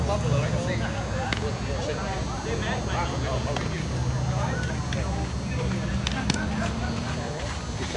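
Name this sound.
voices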